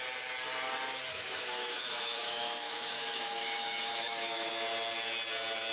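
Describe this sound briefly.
Corded angle grinder running with its disc against wooden pallet boards, grinding the wood. It runs continuously, its motor pitch sagging and recovering again and again as the disc bites into the wood.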